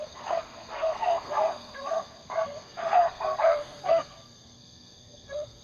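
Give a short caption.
A pack of hounds, young puppies among them, baying and yelping in a fast, overlapping chorus while running a rabbit's trail.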